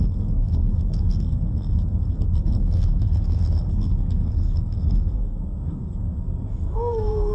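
A vehicle driving, heard as a steady low engine and road rumble, starting abruptly. Near the end comes a short pitched sound that falls slightly.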